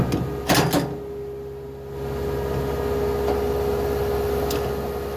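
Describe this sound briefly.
Heavy steel chain clinking and rattling as it is drawn tight and wraps around a steel fence post.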